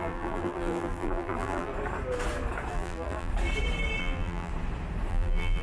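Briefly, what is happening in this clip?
City street ambience: traffic going by on the road.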